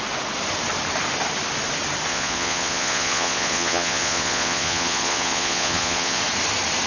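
Steady rush of water running over rocks: an even, unbroken hiss.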